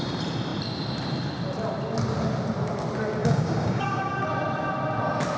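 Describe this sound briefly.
Futsal ball being kicked and bouncing on a wooden sports-hall floor, the thuds echoing in the large hall, with players shouting over the play.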